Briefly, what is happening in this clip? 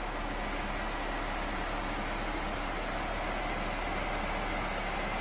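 Steady, loud running noise inside the cab of a Pierce pumper fire engine, the parked truck's machinery and ventilation running continuously with faint steady tones in it.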